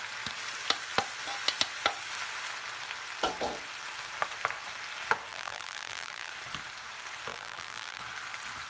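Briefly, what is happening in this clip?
Diced zucchini, tomato and fresh corn kernels sizzling in a hot skillet while a spoon stirs them.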